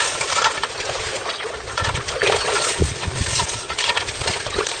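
Irregular splashing and swishing from a hooked pike thrashing at the surface close to the bank as it is played on the rod.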